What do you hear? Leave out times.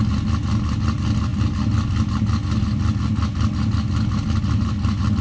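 Cammed 5.3-litre V8 with a BTR Stage 4 cam, long-tube headers and a 3-inch Magnaflow dual exhaust, cold started.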